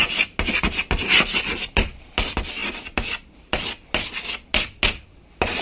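Chalk writing on a chalkboard: scratchy strokes broken by sharp taps, about two a second.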